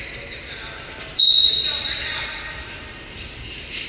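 A referee's whistle blown once, a shrill single tone coming in sharply about one and a half seconds in and trailing off over about a second in the hall. It is the signal to start wrestling from referee's position, over low arena background noise.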